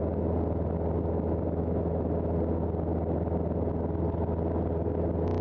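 Cessna 172's piston engine and propeller heard from inside the cabin in cruise flight, a steady drone. Near the end it is broken by a sharp click and a momentary dropout.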